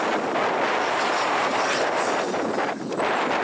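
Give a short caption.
Home-built model turbojet (gas turbine) engine running at high power.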